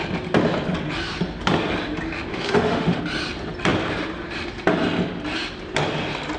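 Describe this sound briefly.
Jointed dancing figure moving on its wires.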